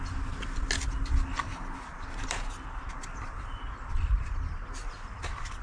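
A few sharp, separate plastic clicks as the air filter is unclipped and lifted out of a new Stihl MS 362 chainsaw, the loudest about two and a half seconds in.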